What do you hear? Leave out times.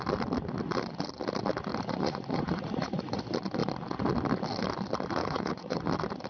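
Wind rushing over the microphone of a camera riding on a road bike during a fast descent, mixed with tyre noise on rough asphalt and small knocks and rattles from bumps in the road.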